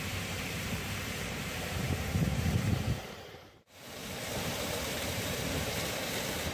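Fish frying in a pan on a camp stove: a steady sizzling hiss, with a low rumble swelling about two seconds in. It fades out for a moment just before three and a half seconds in, then comes back.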